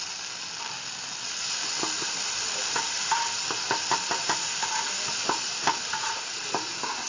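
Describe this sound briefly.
Potato tikki and chaat toppings sizzling on a flat metal griddle (tawa), while a metal spatula chops and scrapes the mash against the griddle.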